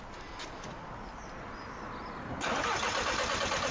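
VW Golf GTI Mk7's 2.0 TSI four-cylinder engine cranking on the starter, a fast, even rhythm that starts suddenly about two and a half seconds in. It is the first start after fitting upgraded fuel pumps.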